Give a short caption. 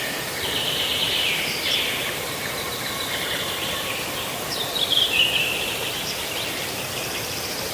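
Songbirds singing.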